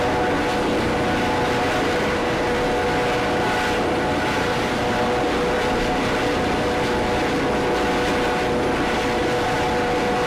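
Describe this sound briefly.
Federal Police turbine helicopter with a ducted fenestron tail rotor running close by: a steady turbine whine with several fixed tones over the rush of the spinning rotors.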